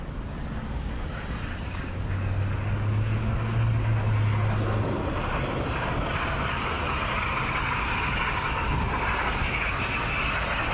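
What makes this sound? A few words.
airplane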